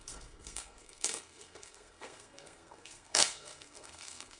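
Plastic wrapping crinkling and tearing as a sealed trading card box is opened by hand, with a sharp, loud snap about three seconds in.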